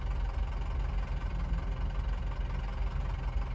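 Hyundai Accent 1.5 L four-cylinder engine idling while the car stands still, heard from inside the cabin as a steady low hum.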